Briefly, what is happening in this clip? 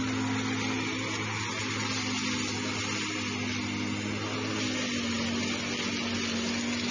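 Greenworks 14-inch, 9-amp corded electric lawn mower running steadily as it is pushed through grass, cutting.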